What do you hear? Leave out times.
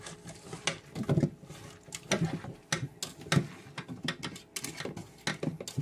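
Hands kneading and squeezing shredded banana heart wet with salt and vinegar in an aluminium pot.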